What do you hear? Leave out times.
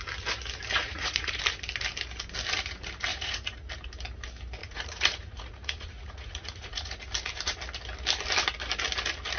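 Clear plastic parts bag being handled, crinkled and torn open by hand.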